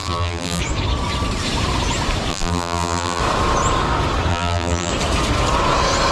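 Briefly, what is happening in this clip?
Outdoor ambience.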